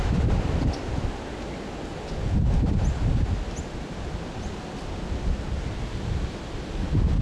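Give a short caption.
Wind buffeting the microphone in uneven gusts, a low rumble that comes and goes, with a few sharp clicks in between.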